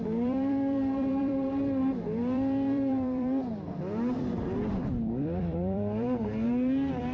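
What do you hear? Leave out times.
Two-stroke mountain snowmobile engine under throttle in deep powder.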